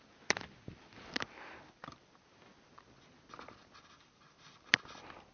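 Close handling noise as hands work a small caught fish right by the microphone: a few sharp clicks, the loudest near the end, with soft rustling between.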